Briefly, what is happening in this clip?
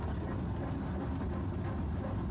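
Diesel engine of a small narrow-gauge forest railway locomotive (No. 142) running steadily, heard from inside its cab as it travels, with the wheels rolling on the rails.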